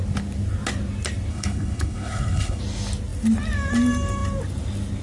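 A cat meowing twice: a short meow about two seconds in, then a longer one about four seconds in that drops in pitch at its end. A few sharp clicks sound in the first couple of seconds.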